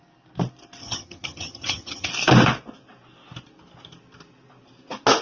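Pyraminx puzzle being turned very fast in a speedsolve: a quick run of plastic clicks and clacks lasting about two seconds and ending in a loud knock. A single click comes before it, and another sharp knock comes near the end.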